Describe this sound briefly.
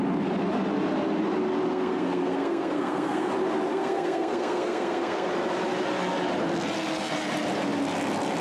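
Dirt-track race trucks' engines running at speed around the oval: a loud, steady drone whose pitch rises and falls.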